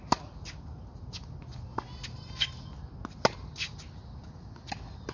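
Tennis ball struck by rackets in a baseline rally. Two sharp, loud hits come about three seconds apart, with fainter pops between them.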